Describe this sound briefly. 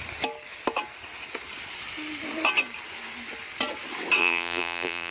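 Metal ladle stirring raw chicken pieces in a large metal pot, scraping and clinking against the pot's side several times over a steady sizzling hiss.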